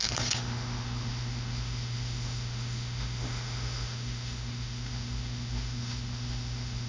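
Handling noise on the camera's microphone as it is picked up and moved: a loud rustling, scraping burst with a few sharp knocks, lasting under a second near the start. After it, only a steady low hum remains.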